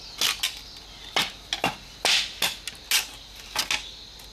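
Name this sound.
knocking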